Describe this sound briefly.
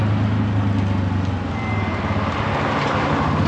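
Auto rickshaw (keke) with a small single-cylinder engine, heard from inside the cab while riding. The engine note climbs as it pulls away and drops back several times, over steady road and wind rush.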